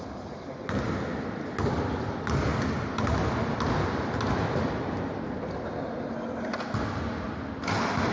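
Basketball bouncing on a hard court floor: single bounces under a second apart, a pause, then a quicker run of bounces near the end, over the steady background noise of the hall.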